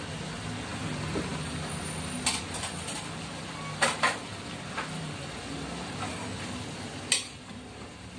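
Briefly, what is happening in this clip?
Spatula scraping and knocking against a metal wok while diced potatoes and carrots are stirred into frying pork. There are about a dozen sharp scrapes and clanks at uneven intervals over a low, steady frying sizzle.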